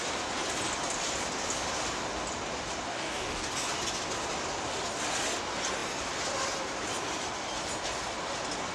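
Freight train boxcars rolling past close by: a steady noise of steel wheels on the rails, with occasional clacks.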